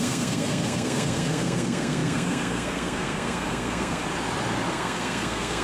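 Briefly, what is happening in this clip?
A CrossCountry Voyager diesel multiple unit running past close by, its underfloor diesel engines loud under a slowly rising high whine.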